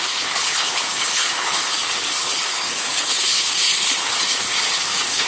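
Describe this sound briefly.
Oxy-fuel cutting torch flame hissing steadily while cutting through steel rail.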